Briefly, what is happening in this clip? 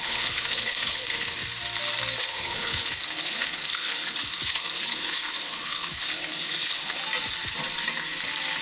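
Pork belly and daikon sizzling as they are sautéed in a small enamel pot, stirred with metal tongs that click against the pot now and then.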